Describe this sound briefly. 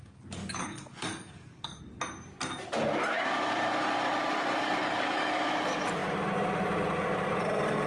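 A few sharp metal knocks.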